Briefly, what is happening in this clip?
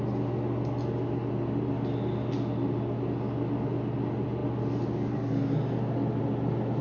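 A steady low hum under faint hiss.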